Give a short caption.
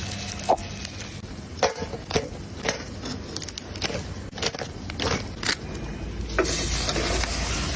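King crab sizzling on a wire grill over charcoal.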